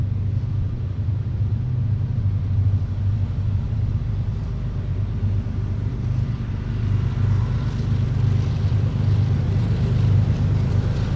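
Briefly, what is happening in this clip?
Downtown street ambience: a steady low hum of vehicle engines and road traffic.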